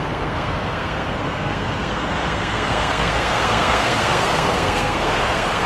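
Airbus A330-300 airliner's General Electric CF6-80E1 turbofans on final approach and landing: a steady, even jet roar that swells slightly about three and a half seconds in.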